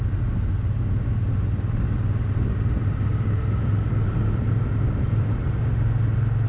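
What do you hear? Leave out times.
Motorcycle engine running steadily while riding along at an even pace, its note holding fairly constant, with low road rumble underneath.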